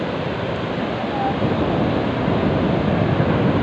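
Steady noise of surf breaking along a beach, mixed with wind on the microphone.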